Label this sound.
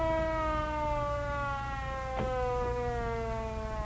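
siren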